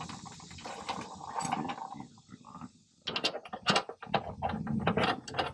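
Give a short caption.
Hand tools working on metal brake-line bracket fittings.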